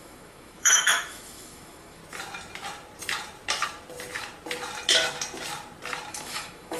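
One sharp metal clink about half a second in, then a wooden spatula stirring cashew nuts in ghee in a non-stick kadai, scraping the pan in short strokes about two to three times a second.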